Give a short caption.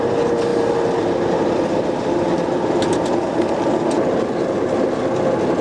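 Lxd2 narrow-gauge diesel locomotive running along the line, its engine note drifting slowly up and down, with a few sharp clicks from the track.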